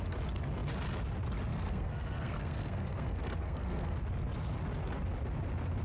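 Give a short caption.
Wind buffeting the microphone: a loud, steady low rumble, with a few faint clicks over it.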